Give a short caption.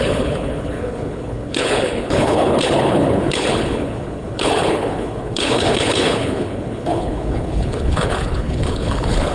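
Paintball markers firing in a game: scattered sharp pops.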